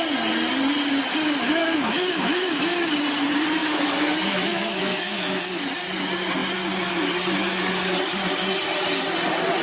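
Small electric motors of RC model boats whining, their pitch rising and falling repeatedly as the throttle changes, with a second steady motor hum joining about four seconds in, over a constant hiss.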